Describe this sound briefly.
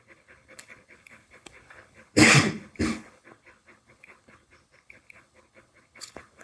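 A whelping Labrador bitch panting quickly and evenly, the fast panting of a bitch in labour.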